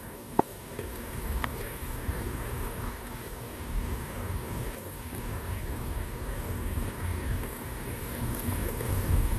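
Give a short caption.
Steady rain falling.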